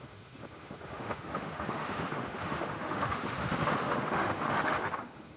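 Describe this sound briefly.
Strong wind gusting across the microphone over choppy sea with waves washing, a steady rush of noise that swells and ebbs.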